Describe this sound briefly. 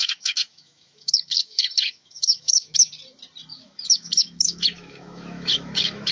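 Caged kerak basi alis hitam (a reed warbler) singing continuously: long runs of fast, scratchy chattering phrases with short gaps between them.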